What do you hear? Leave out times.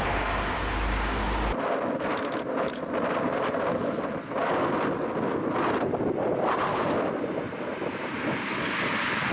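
Wind noise on the microphone over passing vehicles.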